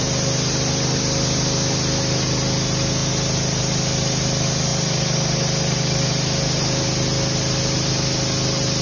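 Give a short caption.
Vehicle-mounted ULV cold fogger spraying mosquito insecticide: a loud, steady hiss of air and mist through its nozzles over the hum of its engine-driven blower.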